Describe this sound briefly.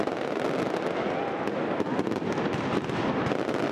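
Aerial fireworks display going off in a dense, unbroken barrage: rapid overlapping bangs, pops and crackling from bursting shells and glittering stars.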